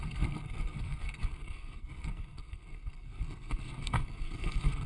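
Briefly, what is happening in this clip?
Downhill mountain bike rattling and bumping down a rocky dirt trail, with tyre rumble under wind buffeting the camera's microphone.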